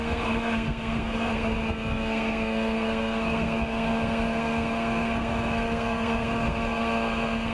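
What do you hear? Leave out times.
Yamaha R6's inline-four engine running at a steady highway cruise, heard from the rider's seat with wind rush.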